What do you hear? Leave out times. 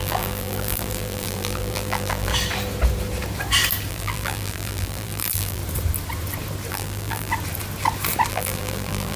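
Guinea pigs chewing raw carrot slices: faint, irregular crunching clicks that come in a few denser clusters, over a faint steady hum.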